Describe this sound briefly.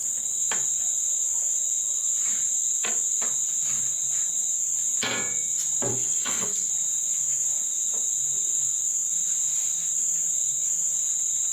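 Crickets chirring in a steady, unbroken high-pitched drone. Scattered light knocks sound over it.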